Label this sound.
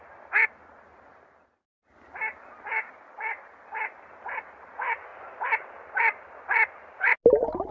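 animal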